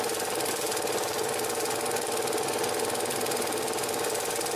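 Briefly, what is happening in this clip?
Cine film projector running with a steady, unchanging mechanical hum.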